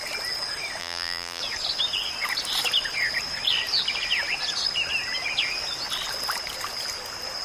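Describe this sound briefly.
Outdoor nature ambience.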